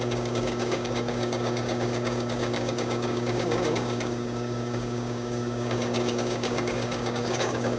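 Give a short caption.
Drill press running steadily with a constant motor hum and fine rattle while a number 44 bit drills out the screw holes in a knife's pocket clip.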